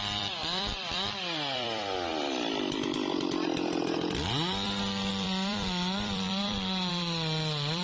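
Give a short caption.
Two-stroke gasoline chainsaw cutting through a teak log. The engine pitch keeps climbing and dropping as the chain bites into the wood and eases off.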